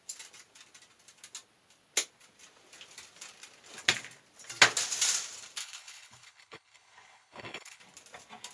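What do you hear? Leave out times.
Willow rods being woven by hand into a conical basket: scattered rustling, creaking and sharp clicks as rods are pushed through the stakes and pressed into place. The loudest click.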